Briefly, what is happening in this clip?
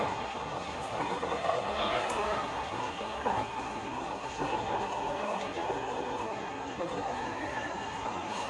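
Nishitetsu 9000 series electric train running, heard from inside the car: wheel and rail rumble with the whine of its Toshiba hybrid-SiC VVVF inverter and enclosed fan-cooled induction traction motors. Several whining tones slowly shift in pitch as the train's speed changes.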